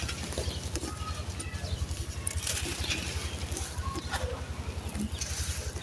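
Dry, gritty sand-cement chunks being crushed by hand, with crunching and the hiss of loose sand pouring through the fingers in several bursts, over a steady low hum.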